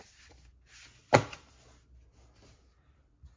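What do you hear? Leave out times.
Paper-crafting handling sounds: paper and card stock rustling and being worked, with scattered light clicks and taps of tools and pieces being set down.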